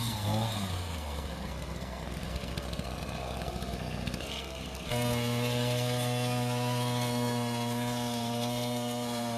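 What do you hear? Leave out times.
Earthquake mini tiller's small gas engine working ground, revving up to high speed as the throttle is squeezed and dropping back to idle when it is released.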